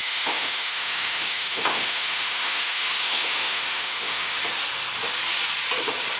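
Vegetables and sauce sizzling in a hot frying pan while a spatula stirs and tosses them, with short scraping strokes against the pan every second or so over the steady sizzle.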